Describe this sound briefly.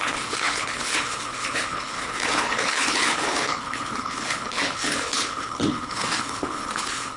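Paper and cardboard tags crinkling and rustling as they are handled and a twist tie is worked off a cord.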